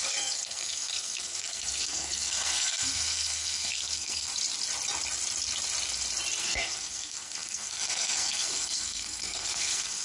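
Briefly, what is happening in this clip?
Fish sizzling steadily as it fries in hot oil in a steel wok, with a metal spatula scraping the pan and knocking against it sharply a few times.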